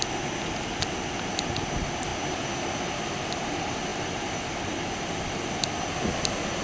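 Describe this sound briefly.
An Evapco cooling tower and the fans of a Trane heat pump running: a steady rush of moving air with a faint, constant high tone. Scattered sharp ticks sound over it.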